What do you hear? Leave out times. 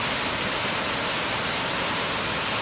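Waterfall cascading down tiers of rock ledges: a steady rush of falling water.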